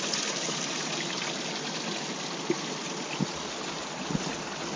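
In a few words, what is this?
rain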